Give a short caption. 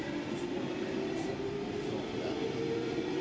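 Stockholm Metro C14 train heard from inside the carriage, pulling through the station: the electric traction motors whine, rising in pitch as the train picks up speed, dropping back and climbing again, over a steady rumble of wheels on rail.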